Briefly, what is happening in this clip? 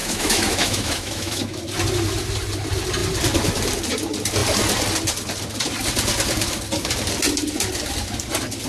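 Domestic pigeons cooing over and over, low wavering coos with a steady low hum underneath and occasional small clicks.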